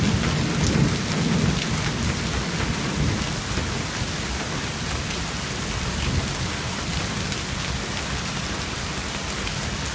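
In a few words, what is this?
thunderstorm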